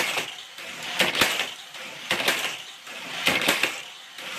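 Plastic-and-metal clattering from a 1970 Topper Johnny Lightning Indy 500 race set: the hand-slapped launcher clacks and a small die-cast car rattles along the plastic track sections. The sharp clacks come about once a second, with rattling between them.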